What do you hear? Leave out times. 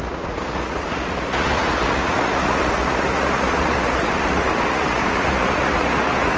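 Surf breaking steadily on a sandy beach, with wind buffeting the microphone. The level jumps abruptly a few times.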